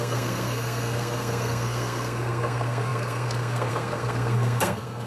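Metal lathe running with a steady hum, its spindle turning a metal collar against the cutting tool. There is one sharp click near the end, after which it runs a little quieter.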